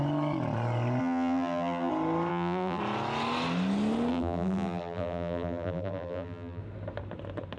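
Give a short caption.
Modified BMW M135i's turbocharged straight-six, with a big turbo and a valved iPE exhaust, accelerating hard in several runs one after another: the engine note climbs through the revs and drops back at each upshift.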